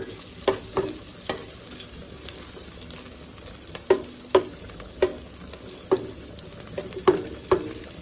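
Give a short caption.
Ginger and shallots sizzling in a little oil in a stainless steel pot, with a metal spoon scraping and clinking against the pot as they are stirred.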